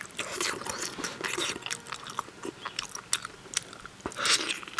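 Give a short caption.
A person biting and chewing soft, braised spicy lamb leg meat and skin off the bone, with many small irregular mouth clicks and smacks in bursts.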